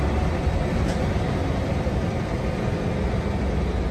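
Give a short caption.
Single-deck bus's diesel engine heard from inside the passenger saloon as the bus drives along.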